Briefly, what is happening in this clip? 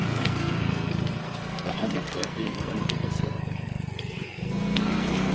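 Small motorcycle engine running while riding along a narrow lane.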